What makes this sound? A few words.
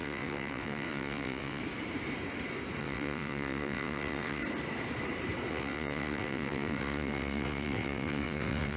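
train horn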